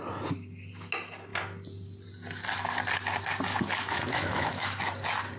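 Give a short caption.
Hand-twisted salt grinder crushing coarse pink salt crystals.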